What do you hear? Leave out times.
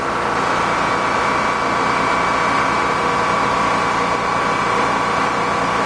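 Old circular sawmill running steadily with no log in the cut: a constant machine drone with a steady high whine on top.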